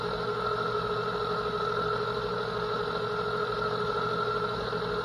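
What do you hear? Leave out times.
Metal lathe running steadily while a TNMG 331 triangular carbide insert takes a turning pass on a metal bar: an even machine hum with steady higher tones that do not change.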